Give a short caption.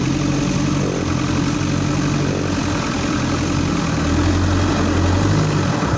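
Off-road vehicle's engine running, heard from on board as it drives over a rough dirt track.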